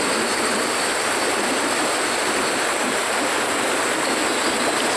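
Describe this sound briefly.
Running river water, a steady even hiss, with a continuous high-pitched insect drone over it.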